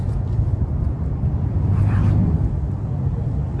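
Outdoor city street ambience: a steady low rumble of distant traffic.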